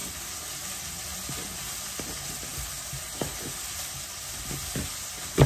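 Chef's knife tapping on a plastic cutting board in a few scattered, irregular strokes while slicing an onion, the loudest stroke near the end. Under it runs a steady sizzle of chicken frying in the pan.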